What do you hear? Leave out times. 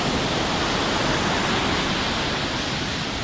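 Heavy surf breaking on a sandy beach: a steady rushing roar of waves that swells louder and eases off as each set rolls in.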